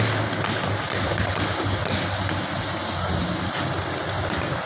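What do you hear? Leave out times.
Soldiers' boots striking the road in sharp, irregular stamps during a border flag-lowering parade drill.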